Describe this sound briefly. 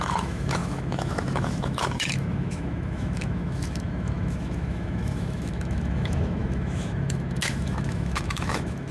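A small dog biting and crunching at sheets of ice on paving slabs.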